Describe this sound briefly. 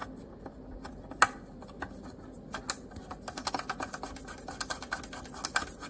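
Metal thumb screw being turned in by hand through a white metal bracket: a few scattered clicks.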